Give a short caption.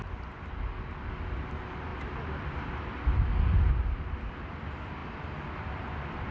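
Outdoor background noise: a steady rumble, heaviest in the low end.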